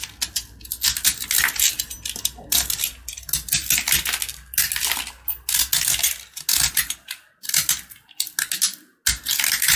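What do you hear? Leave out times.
Snap-off utility knife blade cutting into a crumbly soap block.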